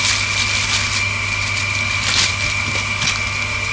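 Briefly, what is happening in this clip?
Packaging being handled while a servo motor is unboxed: scattered crackles, rustles and knocks over a steady background hum.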